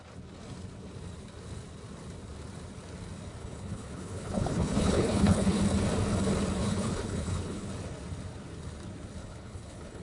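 Rotating soft-wash brushes of a Wesumat rollover car wash scrubbing over the car's wet bodywork, heard from inside the cabin. The rushing noise swells to its loudest about halfway through as a brush sweeps across the rear window, then fades.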